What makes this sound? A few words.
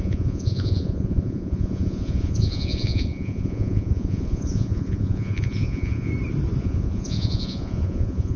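bird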